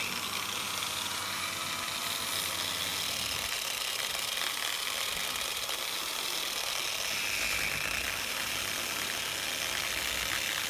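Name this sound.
orbital sander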